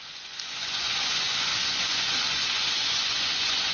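Chopped onion and garlic frying in oil in a nonstick pan: a steady sizzle, quieter for the first second and then even.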